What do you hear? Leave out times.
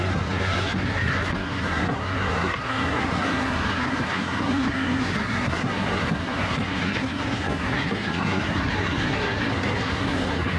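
Amtrak passenger train passing close by.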